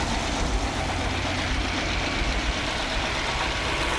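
Small-block Chevy V8 running steadily on an engine stand with its oil pan lowered, the crankshaft turning without sitting in oil.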